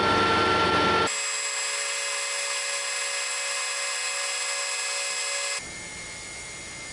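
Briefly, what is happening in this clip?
Colchester Student 2500 metal lathe running under power with a steady whine while a carbide tool turns a bar down in diameter.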